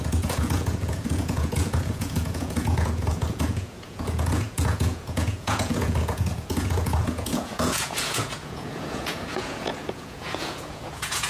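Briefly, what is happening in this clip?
Fast typing on a MacBook laptop keyboard: a dense, uneven patter of key clicks.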